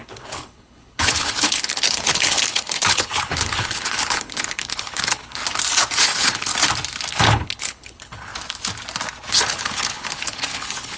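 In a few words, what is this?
plastic bag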